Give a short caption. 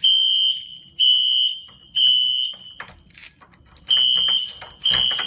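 Wheelock fire alarm horns sounding a high-pitched three-beep temporal evacuation pattern.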